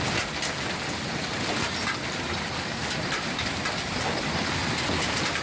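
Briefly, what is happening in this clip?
Hailstorm: hailstones up to about 2 cm across falling hard on a paved terrace and garden, a steady dense patter of countless small sharp impacts over the hiss of the downpour.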